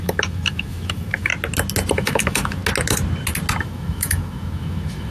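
Computer keyboard typing: an irregular run of key clicks, thickest about one to three seconds in, stopping about a second before the end.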